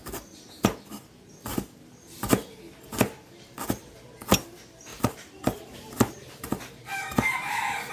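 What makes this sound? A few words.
rooster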